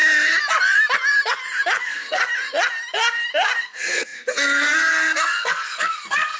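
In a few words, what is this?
laughter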